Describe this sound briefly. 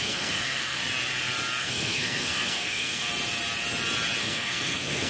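Electric angle grinder with a cut-off disc cutting through a steel flat bar.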